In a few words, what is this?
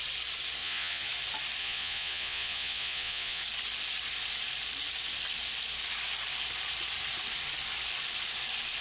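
frying shrimp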